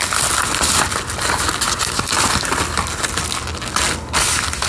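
Thin plastic packaging crinkling and crackling irregularly as it is handled, with a sharper crackle about four seconds in.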